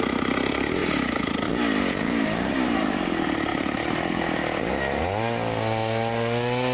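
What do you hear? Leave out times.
Chainsaw running and cutting through a fallen tree trunk into log sections.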